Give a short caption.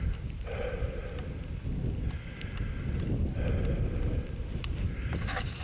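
Wind buffeting the microphone of a camera riding on a bicycle climbing a paved mountain road: a steady low rumble with a few faint clicks.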